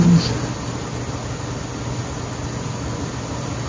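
A man humming one low, steady note that stops about half a second in, followed by faint room tone.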